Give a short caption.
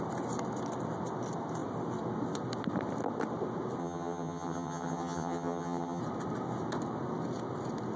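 Folded paper slips being handled and unfolded, crinkling in short crackles.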